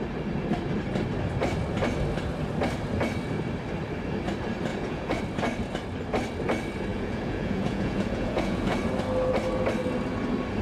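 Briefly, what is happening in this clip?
East Coast Class 91-hauled express passing alongside at speed: continuous wheel and rail rumble of the coaches, with regular clicks, often in pairs, as the wheelsets run over rail joints.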